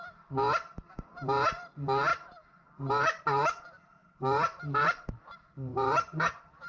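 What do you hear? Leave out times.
Geese honking overhead.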